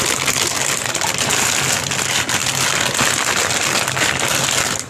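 Clear plastic bag crinkling and rustling as it is handled, a dense run of fine crackles that eases briefly near the end.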